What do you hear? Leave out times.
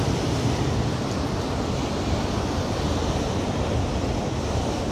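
Surf washing steadily onto a rocky boulder beach, with wind buffeting the microphone.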